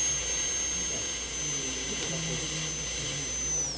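High-speed dental air-turbine handpiece running with a steady high-pitched whine while finishing a Class IV tooth restoration. Near the end it is released and the whine falls steeply as the bur spins down.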